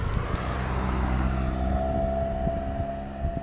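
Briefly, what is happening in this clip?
Road traffic.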